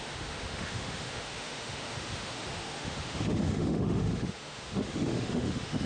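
Wind on the microphone over a steady outdoor hiss, with a stronger low gust starting about three seconds in and lasting about a second, and another near the end.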